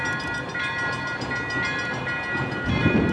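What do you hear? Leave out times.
Steam excursion train passing, its wheels and cars clattering in a steady rhythm over the rails.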